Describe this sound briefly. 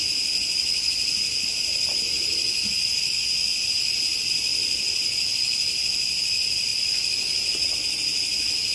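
Night insect chorus: crickets and other insects trilling steadily and without a break.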